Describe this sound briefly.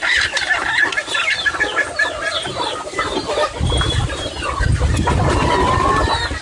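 Hagoromo budgerigars chattering: a steady stream of chirps, warbles and sharp clicks.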